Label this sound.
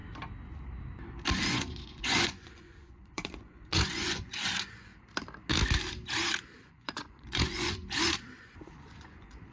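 impact wrench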